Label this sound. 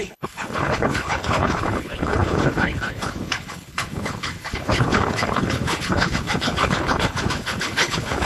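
tin snips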